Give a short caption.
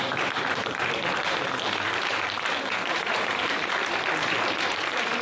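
Audience applauding: many hands clapping steadily and densely, with a few voices faintly under it.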